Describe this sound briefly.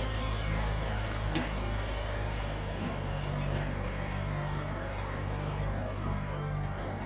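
John Deere 1020 tractor's three-cylinder engine running steadily under load as it drags a box blade along a gravel driveway.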